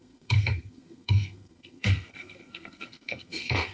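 Spoon stirring a thick peanut butter and coconut milk dressing in a small ceramic bowl, scraping against the bowl in four short strokes with brief pauses between them.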